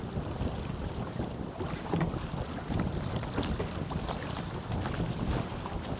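Wind buffeting the microphone on a small sailing catamaran, with water splashing and slapping irregularly against the hulls.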